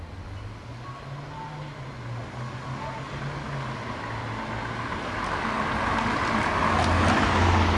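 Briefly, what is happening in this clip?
Cars driving past on a city street.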